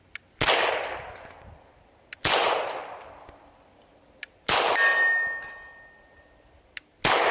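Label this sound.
pistol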